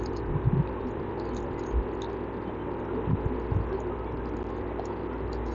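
Low, steady microphone hiss and hum, with faint ticks and a few soft low thuds from a stylus writing on a pen tablet.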